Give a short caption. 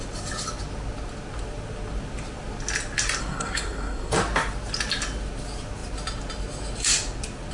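Disposable lighter's flint wheel flicked while it is held to a carbide lamp's burner to light the acetylene.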